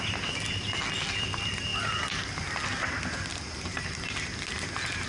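Large outdoor bonfire crackling, with scattered sharp pops and one louder pop about two seconds in, while birds call in the background.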